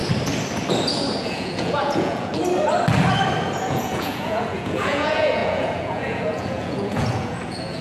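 A futsal ball being kicked and bouncing on an indoor court, several thuds, under voices shouting. Everything rings in a large, echoing hall.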